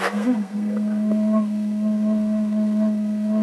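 A steady low hum with a second, higher steady tone joining about half a second in. A sharp click and a brief rustle come near the start.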